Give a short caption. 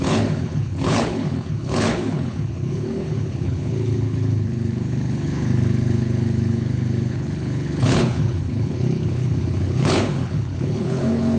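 Single-cylinder engine of a Honda Titan 150 bored out to 190cc, running with the throttle blipped in short, sharp bursts.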